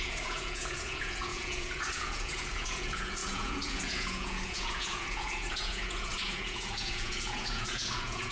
Montagnole, France - Train tunnel
Into an underground train tunnel, sound of water flowing into a 130 meters deep pit.